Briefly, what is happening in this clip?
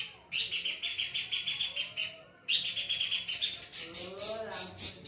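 Caged pelanduk semak, a babbler, singing continuously.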